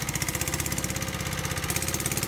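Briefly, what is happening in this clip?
Small boat engine running with a rapid, even pulse.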